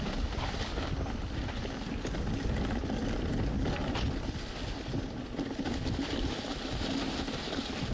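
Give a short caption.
Mountain bike riding down a dirt trail: steady tyre and rolling noise with frequent clicks and rattles from the bike over bumps, and wind buffeting the microphone.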